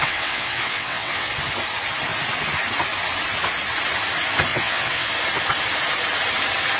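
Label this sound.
frying pan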